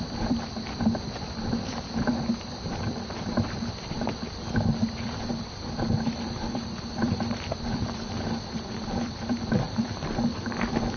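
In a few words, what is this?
footsteps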